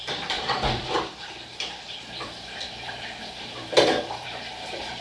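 Kitchen clatter: dishes and utensils being handled, a series of light clicks and knocks with one sharper knock about three and a half seconds in.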